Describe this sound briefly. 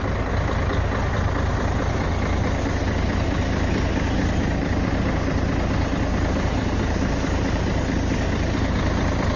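Volvo FH12 420 truck's 12-litre inline-six diesel idling steadily.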